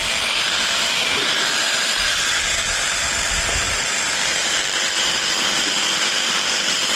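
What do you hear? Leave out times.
Handheld electric livestock clippers running steadily with a high whine as they cut through the hair of a cow's tail switch.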